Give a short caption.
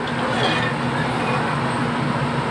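A metal ladle clinks against a stainless steel stock pot and the mussel shells as boiled mussels are scooped out, a few sharp clicks over a steady whirring background noise.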